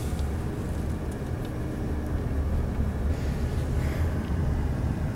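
Car interior road noise: a steady low rumble of the engine and tyres as the car drives along, heard from inside the cabin.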